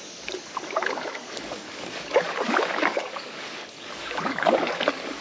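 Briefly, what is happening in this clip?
Kayak paddle strokes.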